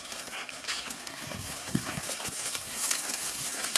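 Hoofsteps of a small herd of cattle walking on a dry dirt trail: irregular knocks and shuffling, with one sharper knock about two seconds in.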